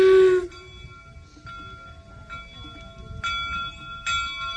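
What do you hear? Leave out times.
Steam locomotive bell on the replica No. 60 Jupiter 4-4-0 ringing in regular strokes as the engine rolls in, growing louder, over the low rumble of the approaching locomotive.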